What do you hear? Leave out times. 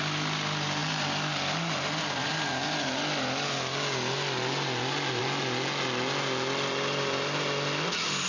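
Pulling semi truck's Caterpillar diesel engine at full throttle under the load of a pulling sled.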